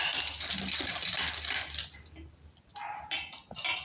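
Fingers patting and pressing a ball of thattai dough flat on a plastic milk packet laid on a steel plate. The plastic crinkles in quick, soft pats for about two seconds, then there are a few short rustles near the end.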